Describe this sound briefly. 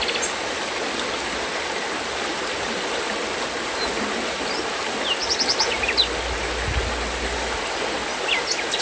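Shallow mountain river running steadily over a stony bed, a continuous rush of water. Small birds chirp now and then above it, with a quick run of chirps late on.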